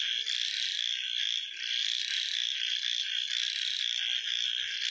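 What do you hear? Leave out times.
A dense chorus of many frogs calling together, a continuous high-pitched trilling din.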